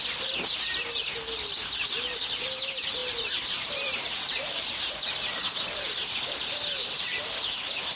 birds singing in my garden in february. I had to edit(cut out) the sound a bit to get rid of some car noises in the background. And I used a bit highpass filtering to get rid of unwanted noises.
ambient, singing, birds, ambiance, spring, bird, germany, garden, field-recording, nature